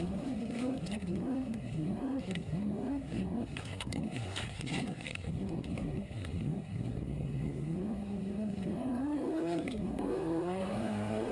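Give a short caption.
Formula Offroad car's engine heard from inside the cockpit.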